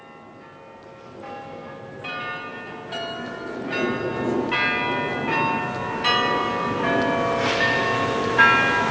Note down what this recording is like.
Street recording in Amsterdam of the Zuiderkerkstoren church bells carillon playing a tune.